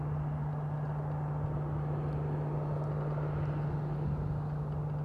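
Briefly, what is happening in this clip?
Steady, unchanging low hum of an idling vehicle engine.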